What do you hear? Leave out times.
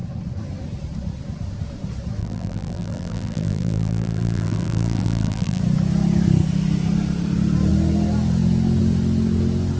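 A motor vehicle's engine going past, a low drone whose pitch slowly rises and falls.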